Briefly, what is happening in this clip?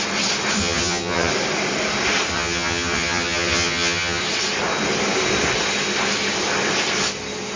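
Heatstore Tornado Select electric hand dryer switching on suddenly and blowing steadily: a loud rush of air with a steady motor whine.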